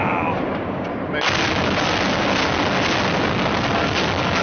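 Demolition charges firing in a high-rise implosion: a dense rattle of blasts starts suddenly about one and a half seconds in, with sharp cracks standing out through it.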